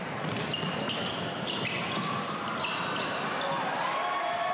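Basketball game play on a gym floor: a ball bouncing, with short high-pitched squeaks that start and stop abruptly, over a steady hall din.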